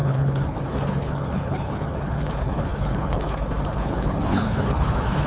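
Engine and road noise inside a moving vehicle's cabin: a steady low drone with a hiss of road and wind noise, and light rattling clicks now and then.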